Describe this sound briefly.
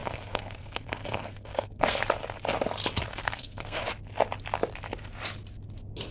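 Dry sand-cement chunks crushed and crumbled between the fingers over a paper card in a bowl of cement powder: crisp, crunchy crumbling in three bouts.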